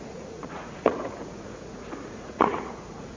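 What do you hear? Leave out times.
Tennis rally on a clay court.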